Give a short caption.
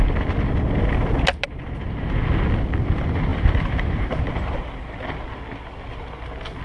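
Electric mountain bike rolling along a dirt singletrack, with tyre noise, rattles over bumps and low wind rumble on the helmet microphone.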